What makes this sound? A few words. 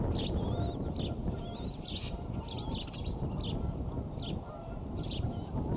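bird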